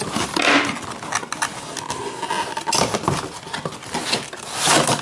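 Cardboard headphone packaging being handled: the box scraping and rustling as it is slid open, in irregular bursts with a sharp scuff about half a second in.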